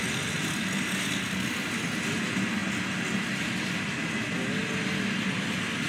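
Freight train of Herzog open-top hopper cars rolling steadily past, with a continuous, even noise of steel wheels running on the rails.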